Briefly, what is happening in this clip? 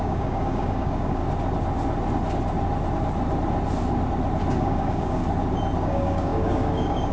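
Isuzu Erga city bus's 6HK1 inline-six diesel idling steadily, heard from inside the passenger cabin.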